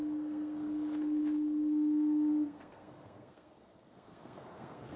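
A ship's foghorn sounding one steady low blast of about three seconds over the even hiss of ocean waves and wind; the horn starts again, fainter, near the end.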